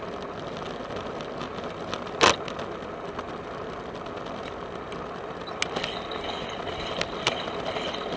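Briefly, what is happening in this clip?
Bicycle in motion heard from a camera riding on it: steady rolling noise of tyres and drivetrain with small rattles.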